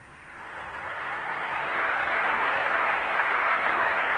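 Congregation applauding, swelling over about two seconds and then holding steady.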